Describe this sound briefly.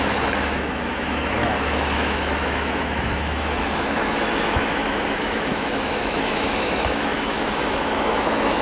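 Countertop blender running steadily, grinding coconut (dreadnut) with water into fresh coconut milk for a stew.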